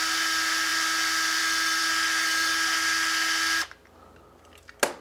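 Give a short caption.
Proxxon electric screwdriver, used as a slow drill, running steadily at one even pitch as it drills out the rivet of a die-cast toy car.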